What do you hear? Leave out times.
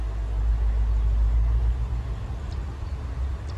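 WDP4D diesel locomotive approaching.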